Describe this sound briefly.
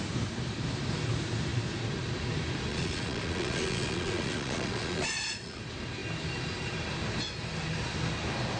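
Loaded coal hopper cars of a long freight train rolling past, their steel wheels rumbling and clattering steadily over the rails.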